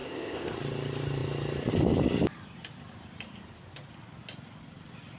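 A motor engine running steadily and growing louder, with a loud rough burst about two seconds in, then cutting off abruptly. After the cut only faint outdoor background remains, with a few small clicks.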